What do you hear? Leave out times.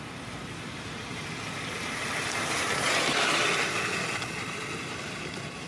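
Traxxas TRX-4 Bronco RC crawler driving over dry leaf litter: its electric motor and gears whine while leaves crunch under the tyres.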